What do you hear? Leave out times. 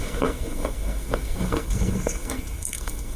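A person biting and chewing thin chips of dry, dense edible clay (the 'ryzhik' or 'sunflower' variety), a run of many small crisp crunches with a few short lulls.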